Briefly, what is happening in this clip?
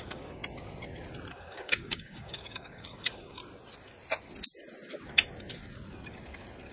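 Metal hand tools clinking as sockets and a socket extension are picked up and fitted together.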